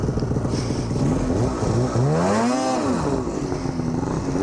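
Snowmobile engine with an aftermarket exhaust can running, revved up once about one and a half seconds in and falling back to a lower speed shortly after three seconds, the sled's track churning in deep snow.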